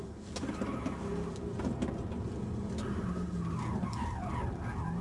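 2005 Pontiac GTO's 6.0-litre V8 pulling under load, heard from inside the cabin, as the car works through a tight turn. Through the second half the tyres squeal in wavering, bending tones as they slide.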